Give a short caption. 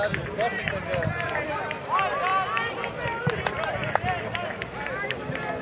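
Several men shouting and cheering at once, their voices overlapping, in celebration of a goal just scored.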